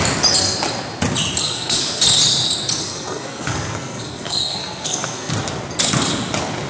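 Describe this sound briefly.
Basketball game play in a gym: the ball bouncing on the hardwood floor and sneakers squeaking in many short, high chirps as players cut and stop.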